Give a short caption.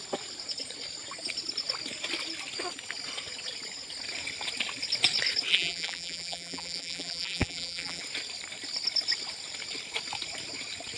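Water splashing and trickling as a person wades waist-deep through a muddy pond, water pouring off a hand net he lifts out.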